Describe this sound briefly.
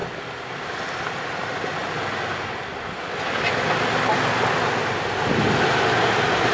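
Jeep Wrangler Unlimited Rubicon's 4.0-litre straight-six running at low speed as it crawls over a rocky trail, mixed with wind rushing on the microphone.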